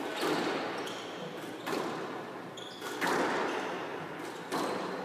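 Squash rally: the ball cracking off the rackets and the walls, four sharp hits roughly a second and a half apart, each ringing on in the echo of the court.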